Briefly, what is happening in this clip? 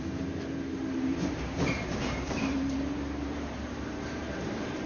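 Inside a moving double-decker bus: a steady drone from the engine and its cooling fan, with a few humming tones that shift in pitch.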